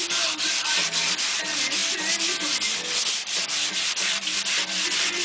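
Sandpaper rubbed by hand along a wooden guitar neck in quick back-and-forth strokes, a steady rhythmic rasp of about four or five strokes a second. The old lacquer is being scuffed back so that a fresh lacquer coat will bond.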